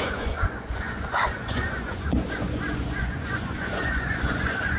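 Birds calling in the background, a steady chatter of chirps with one louder caw about one and a half seconds in. A short knock sounds a little later.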